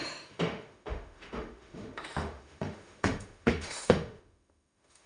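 A series of about ten sharp knocks or strikes, roughly two a second, each ringing out briefly, with a couple of fainter ones near the end.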